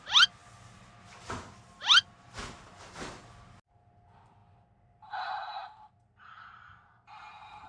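Two quick rising whistle-like sweeps with a few sharp knocks, then a dancing cactus toy's small speaker sounding in three short, tinny bursts.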